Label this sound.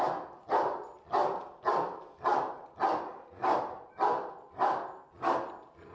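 dog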